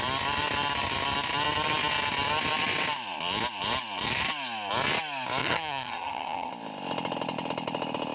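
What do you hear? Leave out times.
Two-stroke chainsaw engine running continuously at speed, its pitch repeatedly dipping and rising as the revs change.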